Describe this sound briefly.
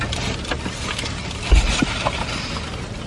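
Two people eating sub sandwiches.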